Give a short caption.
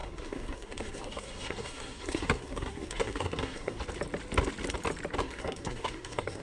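Varla Eagle One off-road electric scooter ridden over dry leaves and pine needles: its tyres crunch and crackle in a dense irregular patter of clicks over a low rumble, with a faint steady whine underneath.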